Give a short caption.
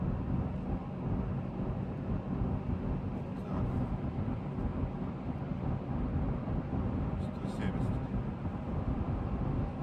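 In-cabin drone of a Toyota Land Cruiser Prado 150 cruising at highway speed, its 2.8-litre four-cylinder turbodiesel pulling steadily under road and wind noise. The rumble stays even throughout.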